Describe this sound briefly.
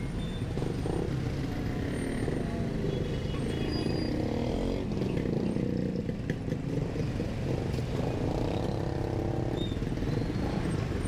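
Busy street traffic: vehicle engines running close by in a steady din.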